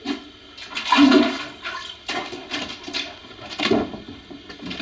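Dog with its head inside a toilet bowl, splashing and sloshing the water in irregular bursts.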